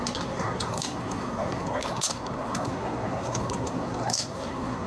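Raw marinated shellfish being pulled apart by hand: a few sharp cracks and clicks of the shell, with wet squishing, the loudest crack about four seconds in.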